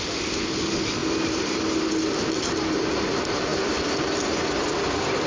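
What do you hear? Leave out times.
A 2ES4K electric locomotive and its double-deck passenger coaches passing on the rails.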